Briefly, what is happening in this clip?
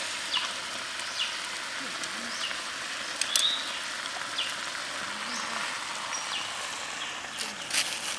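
Squid and vegetables sizzling and simmering in a small pan over a wood fire: a steady hiss with scattered pops and clicks.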